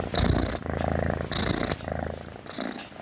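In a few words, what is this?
cat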